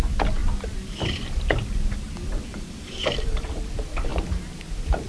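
Water slapping irregularly against a small boat's hull, with wind on the microphone and a steady low electric hum underneath from the Minn Kota Terrova bow-mount trolling motor holding the boat in place on anchor mode.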